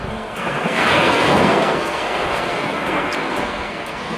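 Small lake waves washing up onto a sandy beach. One wash swells about a second in and then slowly drains back.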